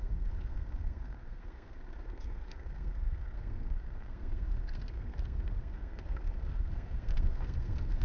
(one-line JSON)
{"title": "Medeniai, Lithuania, biking", "date": "2013-07-07 14:40:00", "description": "biking in the wind", "latitude": "55.50", "longitude": "25.68", "altitude": "163", "timezone": "Europe/Vilnius"}